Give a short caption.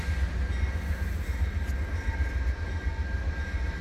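Amtrak Heartland Flyer passenger train running with a steady deep rumble.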